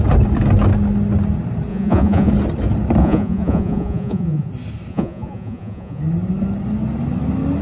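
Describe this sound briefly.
Heil rear-loader garbage truck's diesel engine revving up and holding at a raised, steady speed, with sharp bangs of wheeled trash carts being tipped and knocked against the rear hopper.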